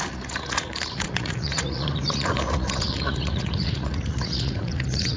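Baby squirrel chewing on a piece of fruit held in its paws, heard close up as many faint quick clicks and smacks over a low steady rumble.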